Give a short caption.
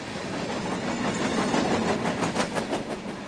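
Cars of a CSX mixed freight train (gondolas, covered hoppers and tank cars) rolling past close by, with a steady rumble of steel wheels and clickety-clack over the rail joints.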